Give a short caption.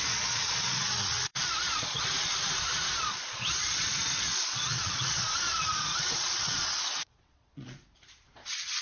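Corded electric drill running with a small rotary abrasive bit against the edge of a wooden board.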